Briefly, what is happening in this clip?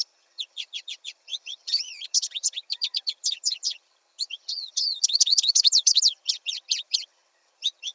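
American goldfinch singing: long runs of rapid, high twittering and warbling notes, in phrases broken by short pauses.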